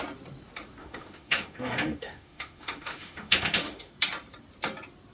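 Irregular small metallic clicks and scrapes of a wrench tightening a fitting on the steel lever-extension rod of a sewing machine's clutch-motor linkage.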